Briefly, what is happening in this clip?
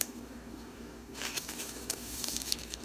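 Thin plastic card sleeve crinkling and crackling as a trading card is worked into it, in two spells.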